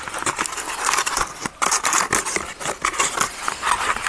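Packaging being opened and handled by hand: irregular crinkling, rustling and small clicks.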